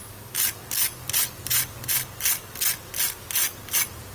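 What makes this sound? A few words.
fork on food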